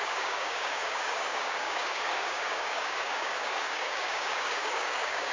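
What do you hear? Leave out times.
Small forest brook rushing steadily over shallows, an even hiss of running water.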